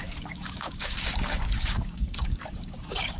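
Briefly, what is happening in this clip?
Water sloshing and trickling around a small fishing boat at sea.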